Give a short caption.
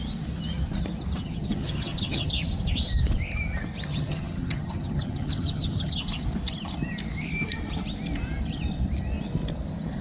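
Many small birds chirping and calling in quick runs of high notes, over a steady low rumble.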